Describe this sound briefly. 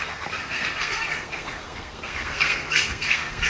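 Wild songbirds chirping, many short calls overlapping one another, over a low rumble.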